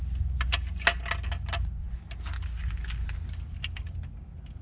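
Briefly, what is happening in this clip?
Hard plastic parts of a C-Tug kayak cart clicking and knocking as the kickstand is fitted through the cart frame: scattered sharp clicks over a steady low rumble.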